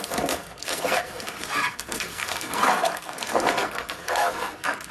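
A rolled diamond painting canvas and its plastic cover film being unrolled and pressed flat by hand, crinkling and rustling in irregular bursts.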